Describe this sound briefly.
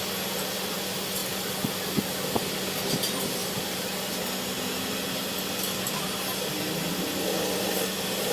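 Clutch discs being handled and worked by hand on a pillar drill's spindle.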